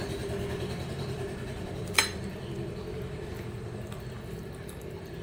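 Fingers mixing dal and rice on a ceramic plate, with one sharp ringing clink against the plate about two seconds in, over a steady low hum.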